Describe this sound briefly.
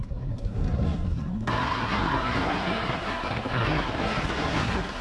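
Storm wind buffeting a Fjallraven Abisko Lite 2 tent in a low, steady rumble.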